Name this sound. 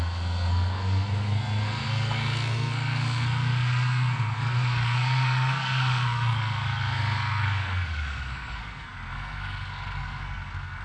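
truck engine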